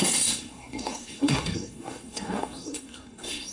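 Crisp fried potato slices crunching as they are chewed: a loud crunch right at the start, then softer scattered crunches.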